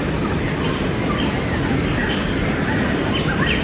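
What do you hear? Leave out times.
Outdoor ambience: a steady low background noise.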